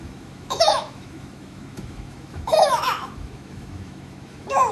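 A baby's short high-pitched squeals of excitement, four of them about two seconds apart.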